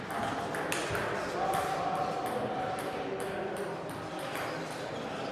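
Table tennis ball clicking off bats and table in a rally, a run of sharp, irregular taps in a large hall, with voices around.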